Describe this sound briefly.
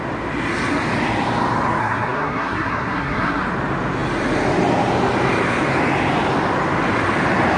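Road traffic: cars passing one after another on a multi-lane road, each one's tyre and engine noise swelling up and fading away over a steady background hum.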